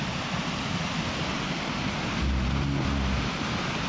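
Steady rushing outdoor noise, like wind on the microphone or distant running water, with a short low hum from a man's voice about two and a half seconds in.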